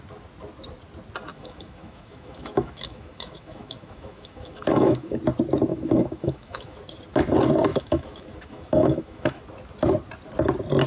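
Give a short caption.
Hard plastic parts of a 3D-printed, fully articulated action figure being handled and posed: irregular clicks, knocks and creaks as its joints are moved.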